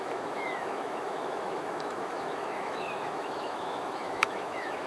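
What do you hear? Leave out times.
Outdoor ambience: a steady background hiss with small birds chirping now and then.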